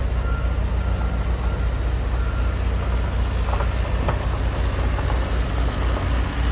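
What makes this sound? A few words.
backup alarm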